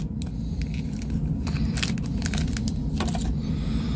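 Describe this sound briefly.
A foil trading-card booster pack torn open.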